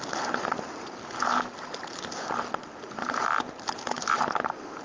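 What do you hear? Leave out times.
Sea kayak paddle strokes on choppy water.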